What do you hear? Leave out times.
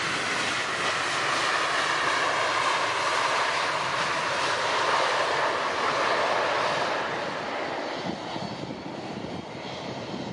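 An airliner's engines passing close overhead as it comes in to land, a whine over rushing noise.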